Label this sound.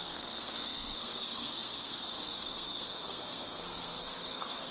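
insects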